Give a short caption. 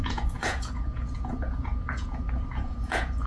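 Jindo dog chewing a kangaroo treat: irregular crunches and clicks of teeth on the treat.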